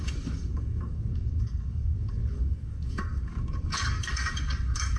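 Light metallic clicks and rattles of a steel seat-recliner release cable and its plastic-tabbed housing being worked loose from a stock Jeep TJ seat frame, coming in a cluster from about three seconds in, over a steady low hum.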